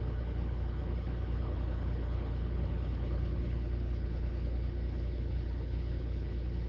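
Large farm loader's engine running steadily, a low even hum with no change in pace.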